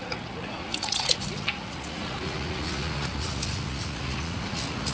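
Thick nasi goreng spice paste being ladled and scooped from a metal pot, with wet squelching and a few metal clicks in the first couple of seconds, over a steady low rumble.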